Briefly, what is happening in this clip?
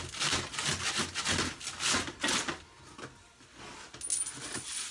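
Small hand broom sweeping dryer lint across a tile floor and into a dustpan, in scattered strokes with knocks of the pan.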